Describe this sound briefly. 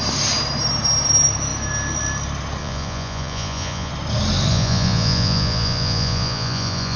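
Diesel engine of a 2002 Pierce Dash tiller ladder truck (Detroit Diesel Series 60 straight-six) running at low speed as the truck manoeuvres, with several short, sharp air-brake hisses and a few high brake squeals.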